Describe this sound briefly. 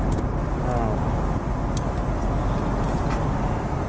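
Steady cabin noise of a Boeing 777-200ER in cruise, an even rush of air and engines, with a few light clicks from handling the armrest compartment and the entertainment remote.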